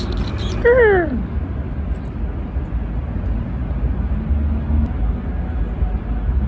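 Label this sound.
crow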